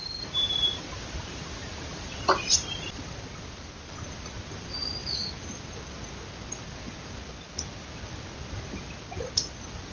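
Insects shrilling in one steady, high, unbroken drone, with a few faint short chirps and a brief click about two and a half seconds in.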